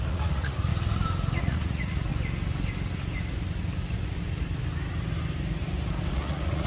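Steady low rumble with faint, short falling chirps repeating about every half second.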